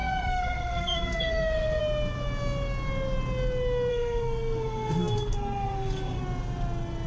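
A fire engine's mechanical siren winds up quickly, then coasts down in one long, slowly falling wail lasting about eight seconds. The engine and road rumble run steadily underneath.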